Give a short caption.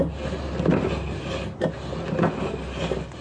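Face vise screw cranked round by its metal handle bar.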